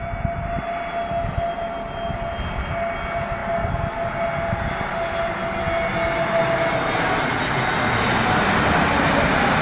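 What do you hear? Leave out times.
Airbus A321neo on final approach with its landing gear down, its CFM LEAP-1A turbofan engines running.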